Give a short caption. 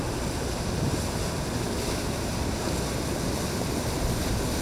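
Steady rush of wind and water around a boat on the water, with wind buffeting the microphone.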